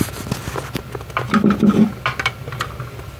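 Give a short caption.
Handling noise from a handheld camera: scattered light taps and rustles.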